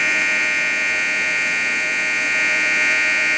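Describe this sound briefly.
AC TIG welding arc on aluminium from a Parweld XTM211Di inverter welder.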